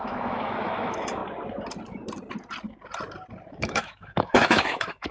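A stunt scooter's wheels rolling on asphalt, followed by a run of sharp clacks. About four and a half seconds in comes a loud clattering impact as the scooter hits the pavement on a tail whip attempt.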